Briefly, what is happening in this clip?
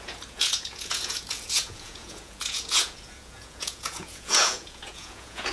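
A fortune cookie being broken open by hand: irregular crisp crunches and crackles.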